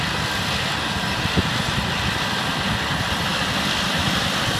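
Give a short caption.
Small plot combine running while it cuts and threshes barley: a steady engine and machinery noise that grows gradually louder as the machine comes closer.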